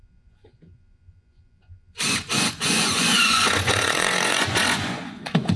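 Cordless impact driver driving a wood screw through a 3/4-inch plywood cleat into a 2x4 platform leg. It starts about one and a half seconds in with a short burst, runs for about three seconds, then stops with a few short bursts as the screw seats flush.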